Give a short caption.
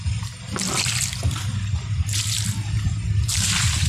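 Water poured from a bucket onto the soil and leaves around garden plants, in four splashing pours.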